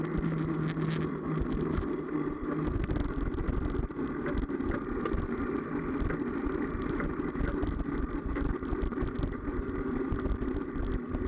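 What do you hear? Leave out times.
Loud, steady wind buffeting and rolling rumble on a bicycle-mounted camera's microphone while riding on a paved path.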